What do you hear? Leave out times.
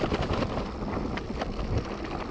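Mountain bike ridden along a wet trail: tyres rolling over the ground with a constant clatter of small knocks and rattles from the bike, and wind buffeting the microphone.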